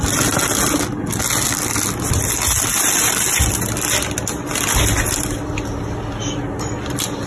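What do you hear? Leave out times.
Thin plastic carrier bags crinkling and rustling in irregular bursts as they are handled and opened to take out food and cup drinks.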